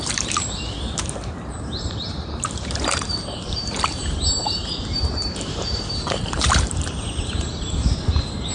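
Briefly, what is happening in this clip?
Mud-caked sneakers stepping, splashing and squelching in a shallow muddy puddle, in irregular steps.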